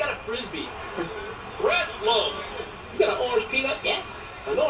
Qualla Dr. Boulder CO - PWR OUT!